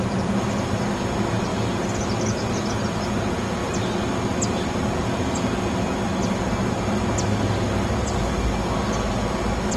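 Steady low hum of distant city traffic. Over it come high, short chirps: a quick flurry about one and a half seconds in, then single chirps roughly once a second.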